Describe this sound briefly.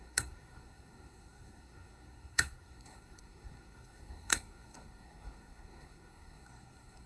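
Lock pick working inside a Miwa U9 lock.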